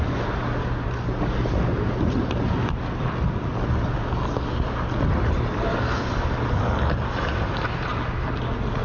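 Ice skates gliding and scraping on rink ice, a steady rushing noise with a few light clicks, over a steady low hum.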